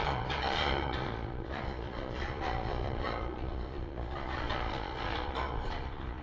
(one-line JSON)
{"title": "Gėlių g., Ringaudai, Lithuania - Construction site wire fence", "date": "2021-04-15 19:00:00", "description": "Quadruple contact microphone recording of a construction site fence near a newly built IKI store. Mostly just wind rattling the wire fence. Recorded using ZOOM H5.", "latitude": "54.89", "longitude": "23.81", "altitude": "82", "timezone": "Europe/Vilnius"}